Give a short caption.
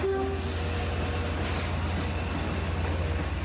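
Diesel-hauled Long Island Rail Road passenger train moving through the station, with the steady deep rumble of its EMD DE30AC diesel locomotives. A thin high wheel squeal runs under it, with occasional clacks of wheels over the track.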